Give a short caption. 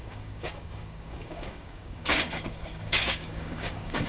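Soft handling noises: a few brief scrapes and knocks.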